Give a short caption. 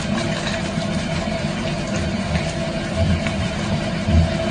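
Wet rubbing and light sloshing of hands lathering flea shampoo into a soaked cat's fur over a basin, with a few soft knocks. A faint steady hum runs underneath.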